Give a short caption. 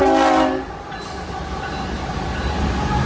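BNSF freight train approaching and passing on diesel locomotives, growing steadily louder. A train horn sounds.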